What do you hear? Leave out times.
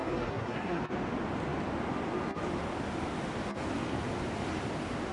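Steady city traffic noise: a continuous wash of road traffic from busy streets and an elevated expressway.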